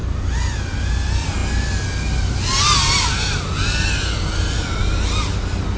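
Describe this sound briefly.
FPV quadcopter's brushless motors whining, the pitch rising and falling as the throttle changes.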